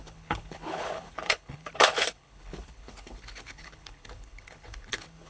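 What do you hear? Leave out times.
Irregular small metal clinks, taps and scrapes of pliers working on the rusty steel headband of a helmet liner.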